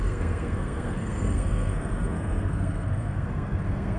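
Steady city street noise, mostly a low traffic rumble, with no single event standing out.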